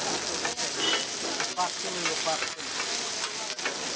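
Beef and onions sizzling in oil on a large flat iron griddle, stirred with a metal spatula.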